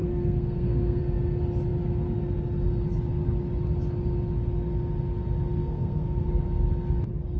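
Airliner cabin noise while taxiing: the steady low rumble of the jet engines and airframe with a constant droning tone, heard from inside the cabin. The sound turns duller near the end.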